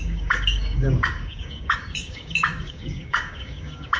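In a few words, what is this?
turkey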